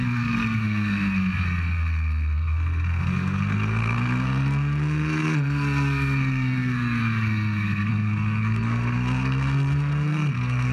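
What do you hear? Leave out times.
190cc pit bike's single-cylinder four-stroke engine heard onboard at racing pace. Its pitch climbs under acceleration, drops sharply at gear changes and falls away when it slows for the corners, several times over, with wind rushing over the microphone.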